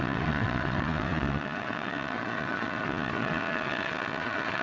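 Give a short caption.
Horizontal single-cylinder diesel engines of two-wheel walking tractors running steadily while hauling loaded rice trailers through flooded paddy mud.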